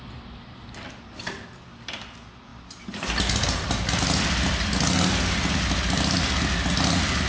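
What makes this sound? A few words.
motorcycle engine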